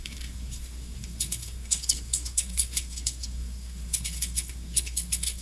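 Computer keyboard being typed on, in two short runs of quick key clicks about a second apart, as a command is entered at the Windows command prompt. A faint steady low hum sits underneath.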